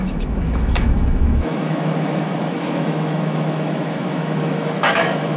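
Two sharp metal clicks as a bicycle is handled at a steel bike rack, then a steady hum of a large store's interior with a brief clatter about five seconds in.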